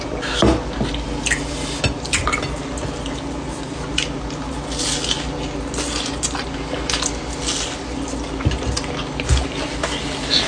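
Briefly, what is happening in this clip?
A single sharp knock.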